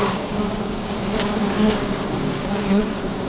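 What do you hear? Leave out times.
Swarm of giant honeybees (Apis dorsata) buzzing steadily around their open wild comb.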